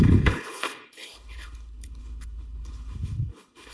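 Steel AK parts handled on a workbench: a loud clatter and clicks in the first half second as the mag catch comes out of the receiver and the receiver is set down, then faint clicks and scrapes. Near the end comes a light scrape of a flat hand file starting on the mag catch.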